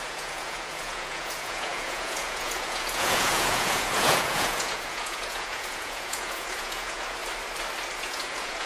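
Steady rain-like hiss with fine patter, swelling louder for about a second and a half around the middle.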